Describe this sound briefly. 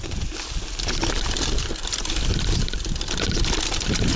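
Mountain bike rolling fast down a rough dirt forest trail.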